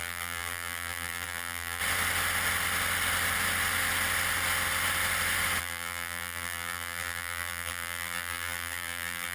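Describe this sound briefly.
Light aircraft's propeller engine running steadily in flight, with a constant drone and the hiss of air rushing past.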